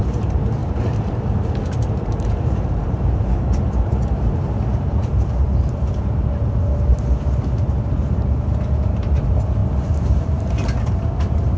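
Cabin noise of a Shinkansen bullet train pulling out of a station: a steady low rumble, with a faint whine rising in pitch from about halfway through as the train gains speed.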